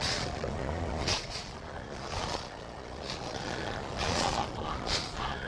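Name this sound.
footsteps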